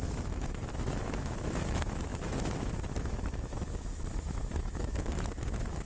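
Wind buffeting the microphone of a camera mounted on a motorcycle riding along at road speed: a steady low rumble of wind and riding noise.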